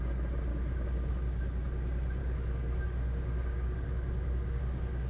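Steady low rumble of a diesel truck's cab at highway speed, with an even hiss over it and no changes.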